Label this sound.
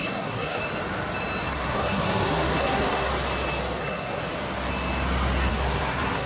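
truck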